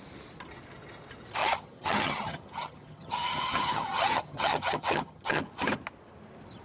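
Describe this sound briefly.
Cordless drill driving a 4-inch screw through a roof ridge cap tile into the ridge board.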